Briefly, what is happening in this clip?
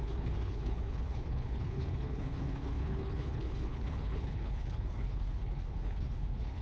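Subaru WRX S's turbocharged flat-four engine heard from inside the cabin under load at speed, running between about 3,200 and 4,600 rpm in third and fourth gear. Steady tyre noise and spray from the wet tarmac run underneath.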